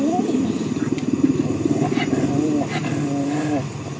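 A dog grumbling: a low, rough growl-like rumble with whining tones that rise and fall, in a few drawn-out phrases.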